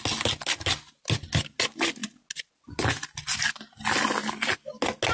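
Metal spoon scraping and clicking against a plastic bowl in quick, irregular strokes, stirring flour into a yeast starter until it becomes a thick batter. The stirring pauses briefly about halfway through.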